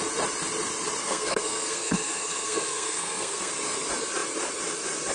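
Hand-held hair dryer running on wet hair, a steady rush of blown air. The narrator calls the dryer's noise very irritating and loud enough to make the ears hurt.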